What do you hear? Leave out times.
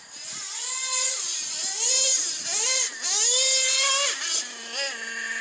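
Radio-controlled truck fitted with chains, its motor whining up and down in pitch with each burst of throttle as it drives over snow. The loudest runs come in two long spells.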